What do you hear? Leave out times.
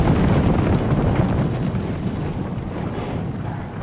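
Low, wind-like rumbling noise from the anime episode's soundtrack.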